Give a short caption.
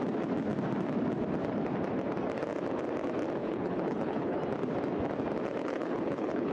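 Aerial fireworks of a castillo display firing as a dense, unbroken barrage of bursts and crackle, loud and steady with no pauses.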